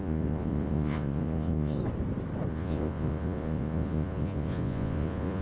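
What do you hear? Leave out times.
Steady low rumble of a fishing trawler's engine running, mixed with wind on the microphone, with a few sharp clicks scattered through it.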